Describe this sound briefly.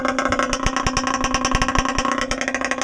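Derbi Senda DRD Racing 50 SM's 50 cc two-stroke single running with its exhaust pipe fitted but no silencer: a steady, rapid idle.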